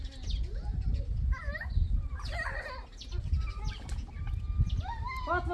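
Farmyard goats and chickens calling: a few short calls about one and a half, two and a half and five and a half seconds in, over a steady low rumble.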